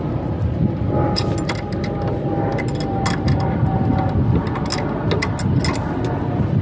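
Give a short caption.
Irregular sharp metallic clinks and taps of a hand wrench and tools on the front suspension bolts of a pickup truck, over a steady low rumble. A faint high tone drifts slowly downward in pitch underneath.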